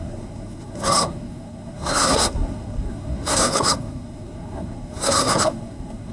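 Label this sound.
fishing reel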